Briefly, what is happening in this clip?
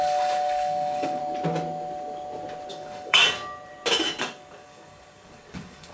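Two-tone doorbell chime.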